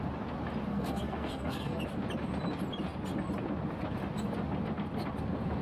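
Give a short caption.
Diesel excavator working on demolition: the engine runs steadily under a continual clatter of knocks and cracks from rubble and debris.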